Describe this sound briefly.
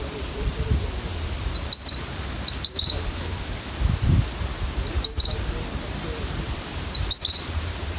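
A fledgling bird's begging calls, the hungry young bird calling for its parent to bring food.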